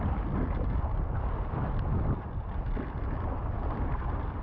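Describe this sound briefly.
Strong wind buffeting the microphone over the rush of water, a Hobie 16 catamaran sailing fast in a stiff breeze. The noise is steady and heaviest in the low rumble.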